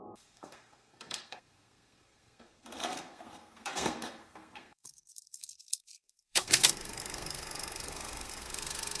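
Mechanical clicks and clunks of a VHS tape being loaded into a video cassette recorder. Then a brief silence, a click, and a steady hiss of VHS tape playback noise starting about seven seconds in.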